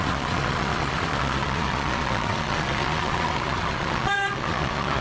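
Steady vehicle engine and street noise, with one short vehicle horn toot a little over four seconds in.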